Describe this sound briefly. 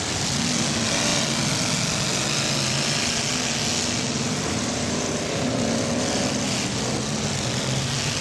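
Several demolition derby cars' engines running and revving over one another as the cars push and ram in the pit, the pitch rising and falling.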